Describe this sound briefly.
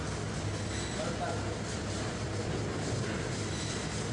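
Steady machinery drone of a fish-processing plant.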